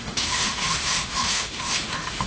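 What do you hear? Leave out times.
Slime being handled in a glass dish.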